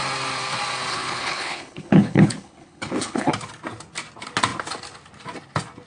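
Cordless power drill driving a screw out of a DVD player's casing, a steady whirr for about two seconds whose pitch sags slightly. Two knocks follow, then light clicks and rattles of the metal and plastic parts being handled.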